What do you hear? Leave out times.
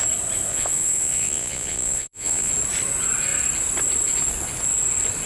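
Insects chirring outdoors: a steady, high-pitched drone that runs on without pause.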